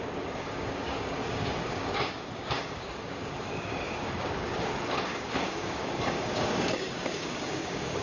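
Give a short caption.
Electric multiple-unit train running along a station platform: a steady rumble with a hum, and wheels clicking over rail joints.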